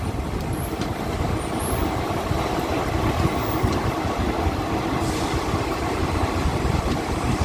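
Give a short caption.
18011 Chakradharpur Express passenger train rolling along a station platform, heard from an open coach door: a steady rumble of wheels and running gear.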